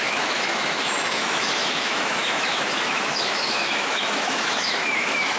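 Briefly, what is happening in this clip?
Outdoor forest ambience: a steady hiss of background noise, with short high chirps and trills from birds and insects coming and going.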